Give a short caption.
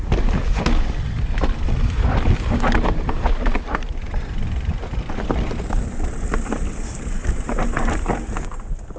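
Electric mountain bike ridden over rocky singletrack: a continuous low rumble of wind and tyres with a dense run of knocks and rattles from the bike jolting over loose rocks.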